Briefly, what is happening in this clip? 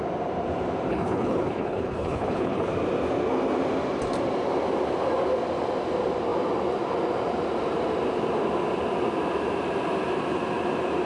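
Taipei Metro Songshan Line train arriving through the tunnel into the station.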